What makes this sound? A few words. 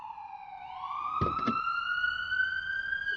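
siren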